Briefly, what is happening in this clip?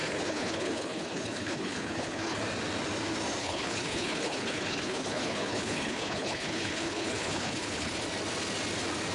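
Freight train cars rolling steadily past a grade crossing, their wheels clattering in a clickety-clack over the rail joints in a loud, unbroken rumble.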